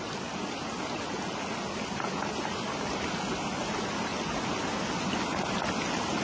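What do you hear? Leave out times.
Shallow stream running over rocks: a steady rush of water.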